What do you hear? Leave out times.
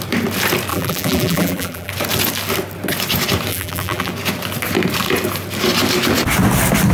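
A clear plastic IKEA SAMLA storage box pulled out of its cardboard carton and handled: cardboard and paper packing rustling and scraping, with irregular knocks and clicks of the hard plastic.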